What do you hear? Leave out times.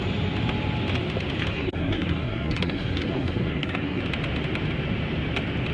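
Steady rumbling running noise of a moving vehicle, with scattered light clicks.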